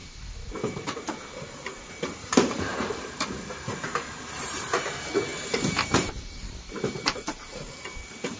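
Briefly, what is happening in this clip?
Automatic N95 cup mask machine running.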